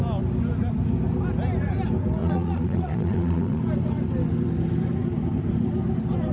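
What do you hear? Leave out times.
A box Chevy's engine idling steadily and loudly close by, with people talking around it.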